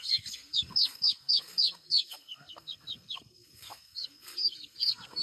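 Baby chicks peeping: a rapid string of short, high chirps that each slide downward, about four a second. They are loudest in the first half and then continue more softly.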